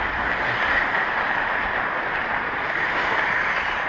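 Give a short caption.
Wind buffeting the microphone of a body-worn action camera as the skater moves at speed, over the hiss of skates on ice.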